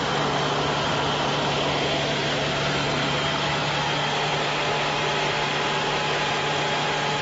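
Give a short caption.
Kitfox IV light aircraft's engine and propeller running steadily in cruise flight, a loud even drone with wind noise, heard from inside the cabin.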